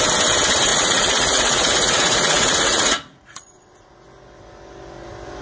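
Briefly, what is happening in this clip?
Pneumatic impact wrench hammering on a deep socket, driving the screw of a torsion bar unloading tool.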